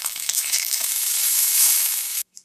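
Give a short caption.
Raw bacon strips sizzling and crackling on a hot cast-iron griddle, with sharp pops through a steady hiss.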